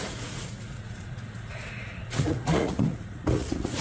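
Ceramic cookie jar pieces being pulled from a cardboard box packed with bubble wrap and set down. About halfway in comes a run of five or six knocks and thumps, then a short rustle near the end.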